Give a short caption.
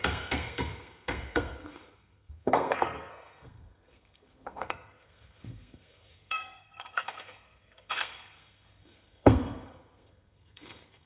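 Hammer blows on a steel bus-engine connecting rod held in a bench vise, knocking free a stubborn big-end bearing shell.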